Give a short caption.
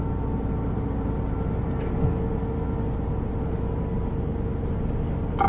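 Scania truck on the move, heard from inside the cab: steady engine and road rumble with a constant engine tone.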